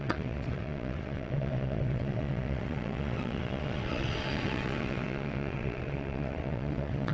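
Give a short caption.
Steady engine hum and tyre noise heard inside the cabin of an intercity bus driving on a wet road, with a few faint clicks and rattles. The engine note shifts a couple of times as the bus changes speed.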